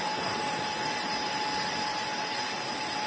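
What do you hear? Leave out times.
Jet aircraft engine running on a carrier flight deck.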